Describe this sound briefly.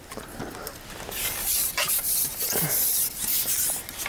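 Close rustling and rubbing in irregular bursts, with a few sharp clicks: a landing net with a caught roach in it being drawn in and handled.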